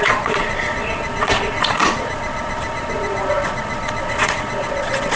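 A few sharp taps and knocks from hands handling rolled paper and tape on a wooden desk: a quick cluster just after the start, two louder knocks around one and one and a half seconds in (the second the loudest), and one more near the end. Under them runs a steady hiss with a faint high whine.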